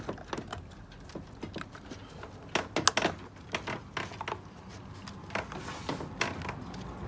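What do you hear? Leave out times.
Irregular small clicks, taps and rattles of plastic dishwasher pump parts, a rubber hose and a metal hose clip being handled and fitted with pliers. A few knocks are louder.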